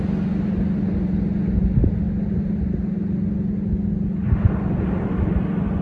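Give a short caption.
Steady low rumble of ocean surf on a sandy beach.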